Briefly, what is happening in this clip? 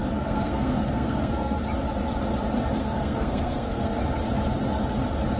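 A steady low mechanical drone, like a motor or engine running, that does not change.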